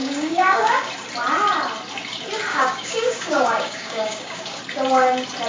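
Dialogue from a television programme, heard through the TV's speaker as recorded by a phone: higher-pitched voices talking in short phrases, muffled and roomy, over a steady hiss.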